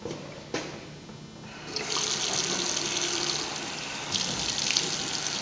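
Bathroom sink faucet turned on about two seconds in, then water running steadily into the basin as hands are washed under the stream. A couple of soft clicks come before the water starts.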